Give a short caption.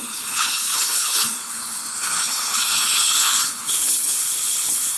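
Dental saliva ejector suction hissing steadily in the mouth.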